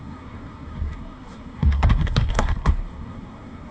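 Typing on a computer keyboard: scattered keystrokes, with a quick run of clicks about two seconds in as a command is typed.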